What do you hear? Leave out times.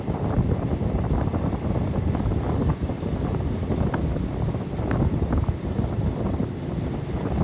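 Railway passenger coach running along the track, heard from an open window: a steady rumble of wheels on rail with wind buffeting the microphone and a few sharp clacks.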